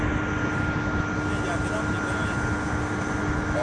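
Steady drone of power-house generator engines: a constant low rumble with an unchanging hum.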